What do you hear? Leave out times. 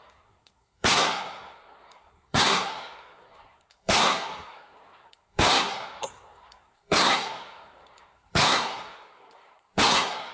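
CZ 75 P-01 9mm pistol firing.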